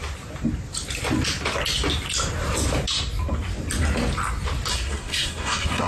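Spoons and chopsticks clinking and scraping against ceramic bowls, a cooking pot and a metal tray as two people eat, in irregular short clicks. A brief ringing clink comes at the very start.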